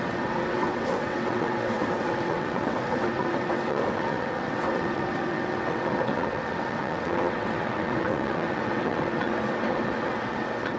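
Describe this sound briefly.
Inside a JR 117-series electric train running at speed: the DC traction motors and gears give a steady whine of several fixed pitches over the rumble of wheels on rail.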